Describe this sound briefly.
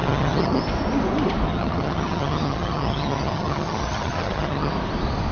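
Electric RC cars racing, their motors whining faintly with rising and falling pitch as they speed up and slow down, over a steady low rumble of background noise.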